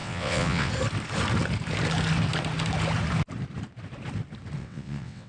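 Wind buffeting the microphone on an open boat deck, a loud, gusty rumble that drops abruptly to a lighter rumble a little under three and a half seconds in.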